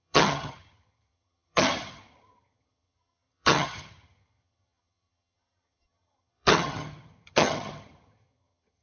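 Five single gunshots from an AR-15 pistol, fired one at a time at uneven gaps of about one to three seconds, each with a short echo off the walls of the indoor range.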